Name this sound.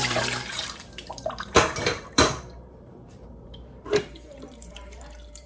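water tap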